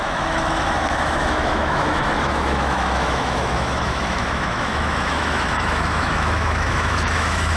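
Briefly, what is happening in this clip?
Road traffic on the highway beside the verge: a steady wash of passing vehicles.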